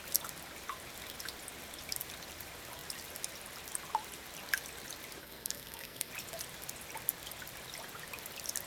Saint-Martin-de-Nigelles, France - Drouette river
It's the end of a long sad rain. Into an old wash-house and near a farm, the Drouette river flows very quietly.
9 August 2017, ~17:00